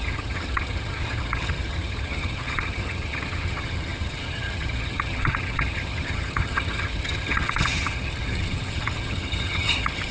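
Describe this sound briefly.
Riding a bicycle: wind buffeting the handlebar-mounted camera's microphone over a steady rumble of the ride, with scattered sharp clicks and rattles from the bike.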